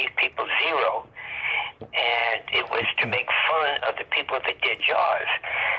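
Speech only: a voice talking steadily, sounding thin and cut off in the highs as over a phone or internet call line.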